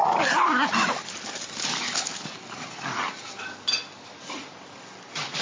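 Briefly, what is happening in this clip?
Dogs at rough play, making irregular bursts of dog sounds with scuffling between them.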